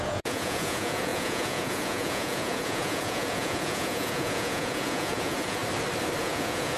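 Steady, dense factory machinery noise with a faint steady hum under it. It cuts out for an instant just under half a second in.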